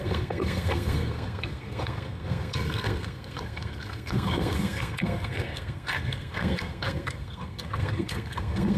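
Close-up eating sounds: chewing a fried tofu roll wrapped in perilla leaf, with many irregular sharp mouth clicks, along with the rustle of a fresh leaf being folded around another piece.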